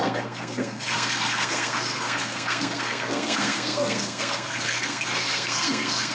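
Water running from a tap, filling a vessel with water for boiling, a steady rush that picks up about a second in.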